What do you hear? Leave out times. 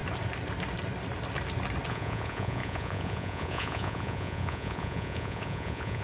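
Pot of chicken sinigang (tamarind sour soup) boiling steadily, with short clinks of a utensil now and then.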